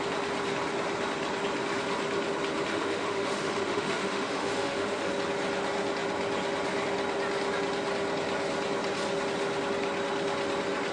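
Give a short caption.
Rotary A4 paper cutting machine running steadily.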